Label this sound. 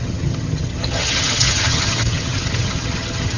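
frying food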